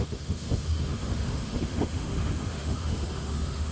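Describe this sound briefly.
Long-tail boat's engine running steadily at cruising speed, a constant low drone, with wind and water rushing past the microphone.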